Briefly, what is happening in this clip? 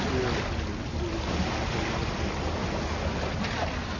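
Small waves lapping and washing against rocks at the water's edge, with wind on the microphone.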